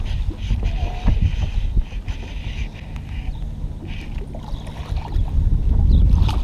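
Wind buffeting the camera microphone, a low uneven rumble, with a few faint clicks from a baitcasting reel being handled.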